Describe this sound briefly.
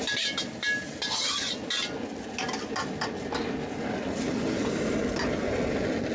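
Food frying and sizzling in a hot seasoned wok.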